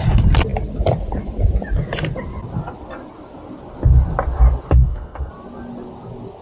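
Light clicks and knocks of plastic motorcycle parts being handled: the orange headlight mask and a clear windshield. A single sharper, louder knock comes about five seconds in.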